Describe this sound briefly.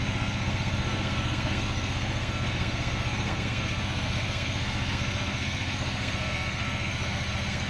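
A 36-inch band sawmill running steadily as its blade rips a randu (kapok) log into boards, a low hum under a steady hiss.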